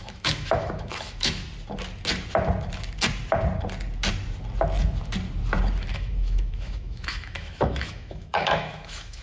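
Kitchen knife cutting through the stem end of an ear of corn in its husk on a wooden cutting board: a series of sharp crunching knocks, about one to two a second, with fewer in the middle and a couple more near the end.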